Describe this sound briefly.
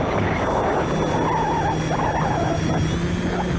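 Homemade electric radio-controlled airplane in flight.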